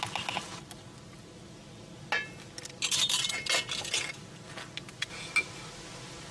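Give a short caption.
Diced vegetables sizzling in a steel camping pan on a gas burner, with a spatula stirring and scraping.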